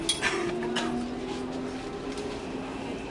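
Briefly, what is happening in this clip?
Interior of a Berlin S-Bahn train carriage: the train's steady hum and whine, with a few clicks and knocks from the carriage.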